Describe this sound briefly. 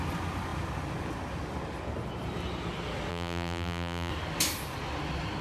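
City street traffic, with buses and other heavy vehicles running and a steady low rumble.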